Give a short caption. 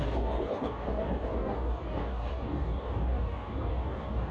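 ICF passenger coach running at speed: a steady rumble of wheels on rail, heard from inside the coach.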